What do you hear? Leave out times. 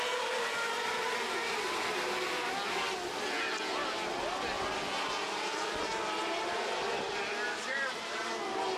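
Dirt-track race car engines running laps. Their pitch rises and falls in long waves as the cars accelerate down the straights and lift for the turns.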